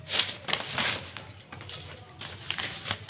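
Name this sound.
paper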